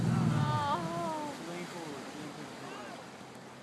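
Motorboat engine running under tow, its drone dropping away about a second in as the throttle comes off, over the churning of the wake and wind on the microphone. Voices call out over it.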